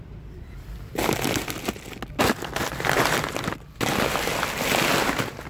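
A hand squeezing and rubbing a clear polyethylene bag of marble chippings, the plastic crinkling loudly. It comes in two long stretches with a short break between them and a sharp crackle near the middle of the first.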